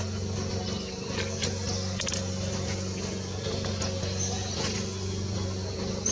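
A steady low hum throughout, with faint high chirps over it and one sharp click about two seconds in.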